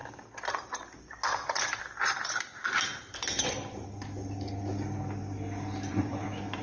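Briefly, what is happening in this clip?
Small metal torch parts (reflector, lens ring, bulb holder) being handled and set down on a tiled floor: scattered clicks and clinks.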